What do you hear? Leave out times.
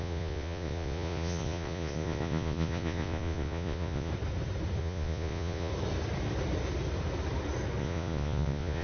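Freight cars of a CSX manifest train rolling past at the trackside: a steady, loud rumble of steel wheels on rail.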